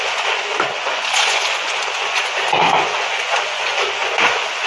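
Boondi being stirred into boiling sugar syrup with a steel spoon: a steady hiss from the bubbling syrup, with the spoon knocking against the pan three times, loudest about halfway through.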